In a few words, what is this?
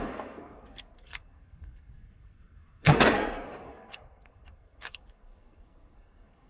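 rifle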